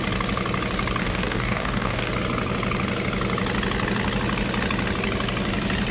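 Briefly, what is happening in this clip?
Polikarpov Po-2 biplane's five-cylinder Shvetsov M-11 radial engine running steadily in cruise, heard from the open cockpit together with the rush of the slipstream.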